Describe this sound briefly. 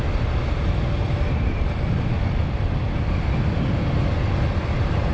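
Motorcycle engine running at road speed with wind rushing over the microphone, the engine sound dipping briefly a few times.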